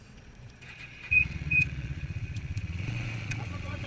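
A snowmobile engine starts up about a second in and idles steadily, settling slightly lower near the end. Two short high beeps sound as it starts.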